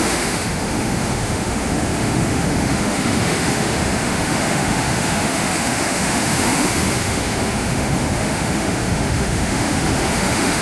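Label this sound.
sea surf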